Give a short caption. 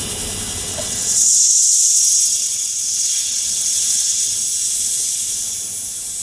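TIG welding torch hissing during a tack weld on stainless steel.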